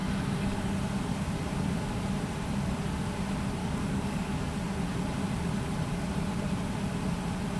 School terrain, Zoetermeer
Fan on soundwalk
Zoetermeer, The Netherlands, 13 October 2010, 17:20